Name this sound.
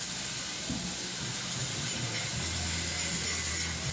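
welding arc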